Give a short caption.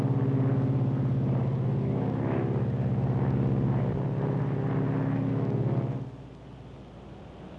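Lockheed Super Constellation's four radial piston engines and propellers droning steadily in flight, with a fine pulsing beat.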